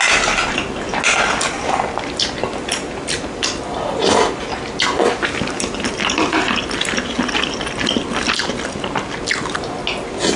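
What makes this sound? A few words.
chewing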